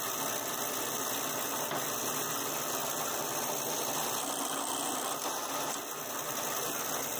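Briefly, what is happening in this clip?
Drill press running with a reversing tapping head, tapping 8-32 threads into a flintlock tumbler's axle.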